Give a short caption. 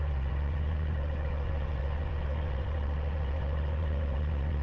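CAT C15 six-cylinder diesel of a Peterbilt 379 running steadily at low revs.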